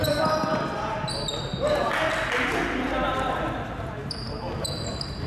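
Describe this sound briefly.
Basketball bouncing on a hardwood gym floor during play, with sneakers squeaking and players calling out, all echoing in a large sports hall.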